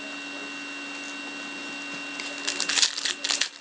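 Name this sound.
card pack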